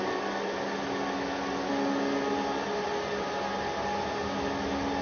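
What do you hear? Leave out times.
CNC lathe running a thread-cutting cycle on a buttress thread.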